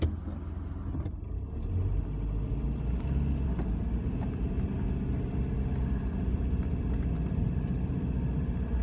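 Four-wheel-drive vehicle driving on a rough dirt track, heard from inside the cabin: a steady low engine and road rumble that grows louder about a second in.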